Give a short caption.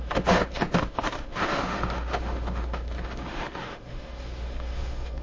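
Metal spoon scraping and scooping thick frost off a freezer wall.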